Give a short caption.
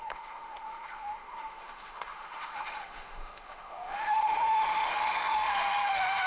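Electric motor and gears of a scale RC UAZ 39094 off-road truck whining steadily.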